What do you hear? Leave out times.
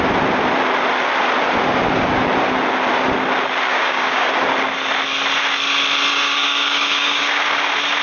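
A small aircraft's engine and propeller drone steadily in flight.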